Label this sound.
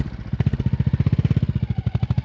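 motorcycle engine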